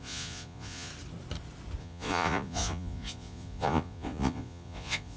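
Card-stock card fronts being slid and set down on a craft table: a rustle of paper, then a few short taps and clicks spread out over several seconds.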